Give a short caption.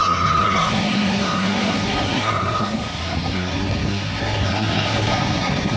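Wheel loader's diesel engine working, its pitch rising and falling several times as the bucket is raised and dumped.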